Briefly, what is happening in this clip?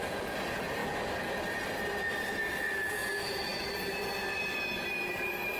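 Empty coal hopper cars of a freight train rolling past, a steady rumble of steel wheels on rail with high wheel squeals that drift slowly in pitch and come and go.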